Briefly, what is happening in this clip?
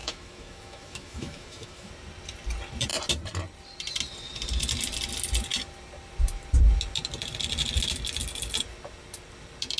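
Light clicks, taps and short scraping passages of an ASUS RX 5700 XT graphics card and a small screwdriver being handled on a desk mat during a tear-down.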